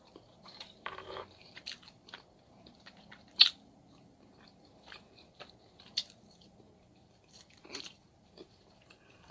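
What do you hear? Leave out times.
Close-up mouth sounds of a person biting and chewing meat off ribs, with irregular sharp clicks and smacks throughout.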